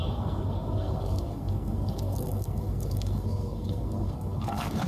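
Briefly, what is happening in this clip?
Water dripping and splashing from a wet cast net held over the side of a wooden boat.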